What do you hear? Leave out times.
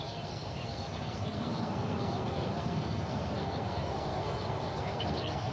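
Airbus A330-300's Rolls-Royce Trent 700 jet engines rumbling steadily as the airliner rolls out on the runway after landing.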